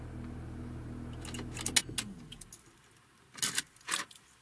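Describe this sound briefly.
Volkswagen Touareg 3.0 TDI V6 diesel idling steadily.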